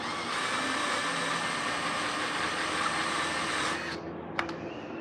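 Cordless drill running steadily at constant speed, boring out a bigger hole in a plastic motorcycle tail-light housing. It stops suddenly about three and a half seconds in.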